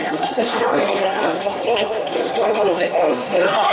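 Several people talking at once, an overlapping chatter of voices with no single clear speaker.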